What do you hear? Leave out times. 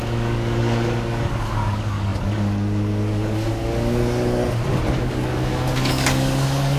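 Car engine running at a steady pitch.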